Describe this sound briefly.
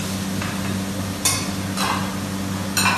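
Kitchen utensils clinking and scraping against a frying pan and small bowls during stir-frying, several short separate knocks. A steady low hum runs underneath.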